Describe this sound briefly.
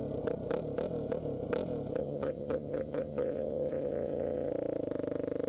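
Motorcycle engine running while riding along a road.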